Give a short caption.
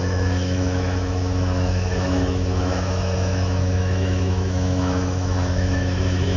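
A faint, steady mechanical hum made of several low tones, unchanging throughout.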